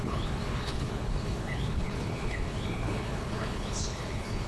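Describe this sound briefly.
Clicks, knocks and clinks of coffee gear being handled: a metal moka pot, an enamel mug and a jar set down and moved about, in short clusters. Birds chirp lightly in the background.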